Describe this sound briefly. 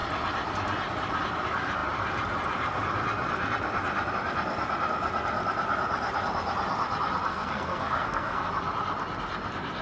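Tinplate Standard Gauge toy trains running on three-rail metal track: a steady mechanical whir and clatter of electric motors and wheels on the rails.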